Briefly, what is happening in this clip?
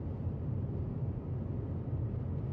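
Steady road and tyre rumble with engine hum inside a car cruising on a motorway.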